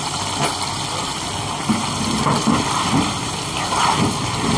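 Thick tomato gravy simmering and bubbling in a pan. A spoon stirs it, making a few soft scrapes and taps around the middle.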